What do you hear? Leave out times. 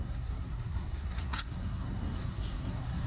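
Meat cleaver chopping cooked meat on a round wooden chopping block.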